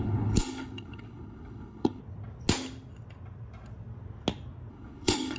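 Hammer blows on a steel socket extension used as a drift, pressing a plug into a bore in a Nissan VG30DE engine block. There are three hard metallic strikes about two and a half seconds apart, each with a lighter tap just before it. The plug needs to be pressed in rather than dropping in.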